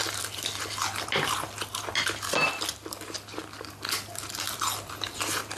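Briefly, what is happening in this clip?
Close-up eating sounds: crispy, thin-battered fried chicken wings crunching and being chewed, with chopsticks clicking against dishes, as a run of many short sharp crackles and clicks.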